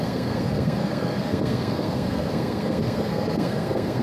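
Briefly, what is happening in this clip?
Wind buffeting the microphone: a steady rush with occasional low gusts.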